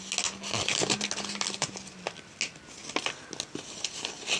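Small toy package being handled and worked open, its packaging crinkling and rustling in irregular small crackles and clicks.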